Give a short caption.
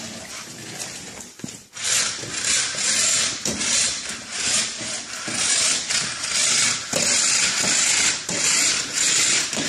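Small toy car's electric motor and gears whirring in stop-start spurts across a hardwood floor, with the clatter of its wheels.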